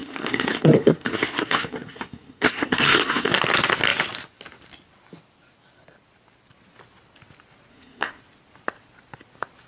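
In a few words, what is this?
paper tearing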